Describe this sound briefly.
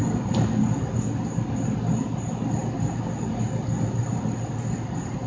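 Crickets trilling steadily in one continuous high tone over a constant low rumble.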